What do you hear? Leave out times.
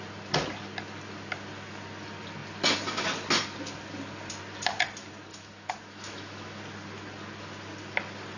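Kitchen clatter.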